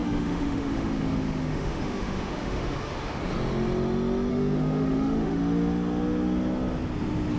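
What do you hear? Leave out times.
Aprilia Tuono V4 1100's 1077 cc V4 engine under way, its revs rising and falling repeatedly as the bike accelerates and slows, with wind rushing past.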